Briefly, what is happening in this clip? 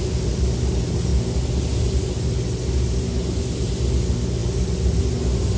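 Compressed-air spray gun hissing steadily as it sprays quartz glass coating onto car paint, over the steady hum of the spray booth's ventilation.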